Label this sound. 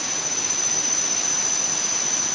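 river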